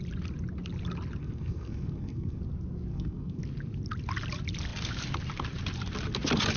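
Water sloshing and trickling against a kayak hull, over a steady low rumble, with a louder burst of splashing near the end.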